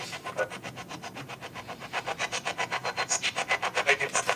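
Spirit box sweeping through radio stations: rapid choppy bursts of static and clipped station fragments, about ten a second, getting louder about two seconds in.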